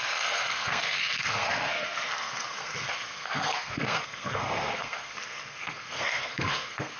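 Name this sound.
stew stirring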